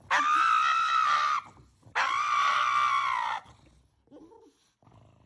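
Pug screaming at having its nails clipped: two long, high-pitched, steady screams of about a second and a half each, one right after the other.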